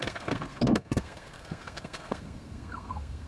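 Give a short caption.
Irregular wooden knocks, clunks and scrapes as a tight hardwood shelf is wiggled and pried loose from its slots in a timber cabinet carcass and pulled out.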